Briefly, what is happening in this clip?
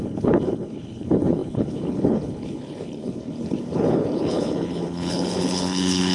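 Engine and propeller of a one-third-scale Waco YMF-5 radio-controlled biplane in flight.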